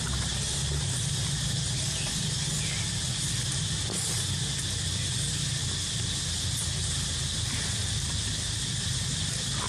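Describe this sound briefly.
Steady outdoor ambience: a constant hiss with a high, even insect drone.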